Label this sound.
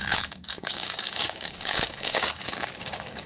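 card pack wrapper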